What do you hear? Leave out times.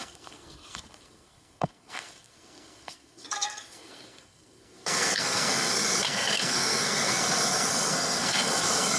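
Metal camping cookware being set down on rock, with scattered clinks and knocks.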